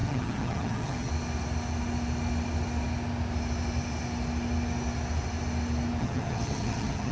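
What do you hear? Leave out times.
Locomotives standing in a depot shed, running with a steady low drone and a held mid-pitched hum, with faint high whining tones coming and going.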